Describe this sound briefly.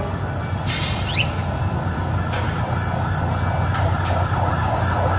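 D19E diesel-electric locomotive approaching a level crossing, its engine rumble growing louder under a pulsing warning tone.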